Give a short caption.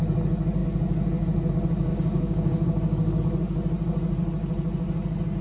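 Coyote 5.0 V8 swapped into a 1967 Mustang, idling steadily through a side-exit exhaust in front of the rear wheel.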